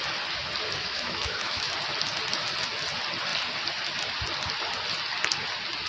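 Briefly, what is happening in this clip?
Heavy rain falling steadily on wet concrete and puddles, an even hiss with scattered sharper drop taps.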